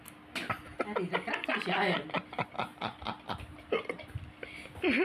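A boy laughing helplessly as his foot is tickled: a quick run of short ha-ha bursts, then scattered giggles and a loud yelp that swoops down and back up about four and a half seconds in.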